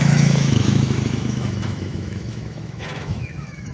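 Engine running with a steady low hum, loudest in the first second and then settling to a quieter, even drone.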